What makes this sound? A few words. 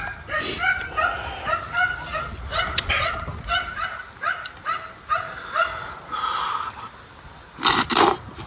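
animal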